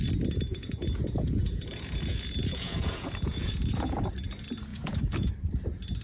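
Spinning reel being cranked to bring in line under load from a hooked lake trout, its gears giving a fast run of small ticks and rattles over a low rumble.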